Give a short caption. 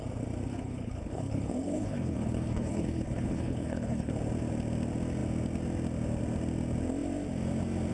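Husqvarna TE 250 enduro motorcycle's single-cylinder engine running under load on a rough trail, its pitch rising and falling with the throttle.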